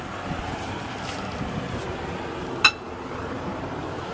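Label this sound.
metal clink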